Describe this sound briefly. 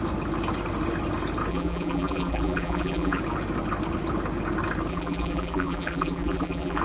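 Aquarium water trickling and bubbling steadily, with many tiny drips and pops throughout.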